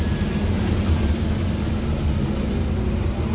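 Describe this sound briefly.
Scania DC9 diesel engine of a Scania N230UD OmniCity double-decker bus, heard from inside the passenger saloon as the bus drives along with its ZF Ecomat automatic gearbox.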